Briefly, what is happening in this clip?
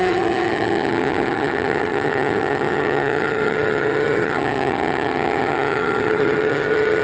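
2008 Yamaha YZF-R6 racing engine (inline-four) at high revs, heard onboard.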